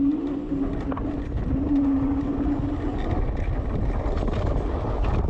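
Electric scooter riding off road: a steady motor whine that fades out about two and a half seconds in, over constant wind noise on the microphone and tyre rumble, which dip briefly just before the end.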